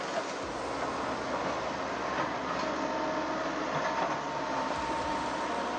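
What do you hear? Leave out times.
Radio-controlled toy crawler bulldozer running: its electric gear motors whine steadily while the plastic tracks clatter and the blade scrapes through gravelly soil.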